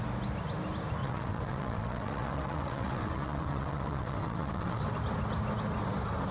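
Insects trilling in one steady, unbroken high note, with a low hum underneath.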